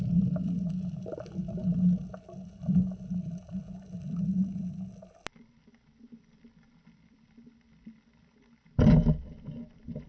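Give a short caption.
Underwater sound with a faint steady hum.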